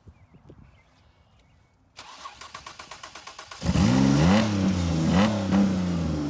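Straight-piped Ford Escape engine with its oil drained, cranking on the starter for about a second and a half, then catching about three and a half seconds in and running loud, revving up and down.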